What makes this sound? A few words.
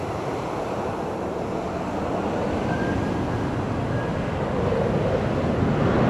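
jet engine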